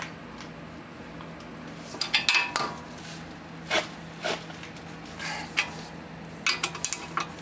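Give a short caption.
Scattered sharp metallic clinks and short clicking runs of a ratchet and 17 mm socket on a tie rod end's castle nut, as the nut is snugged down, over a low steady hum.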